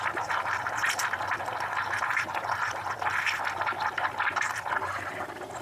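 De'Longhi Stilosa steam wand frothing milk in a stainless steel pitcher: a steady hiss with irregular crackling and gurgling as steam and air are worked into the milk, over a low hum.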